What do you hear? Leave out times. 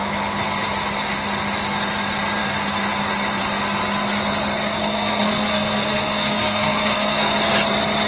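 Sawmill band saw running steadily as it rips a long teak log lengthwise.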